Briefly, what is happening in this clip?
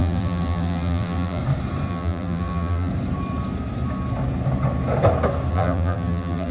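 Heavy earthmoving machinery running with a steady low diesel rumble.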